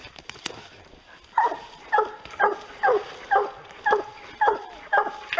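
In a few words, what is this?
dog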